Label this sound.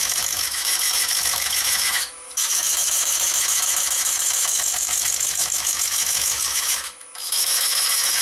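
wood lathe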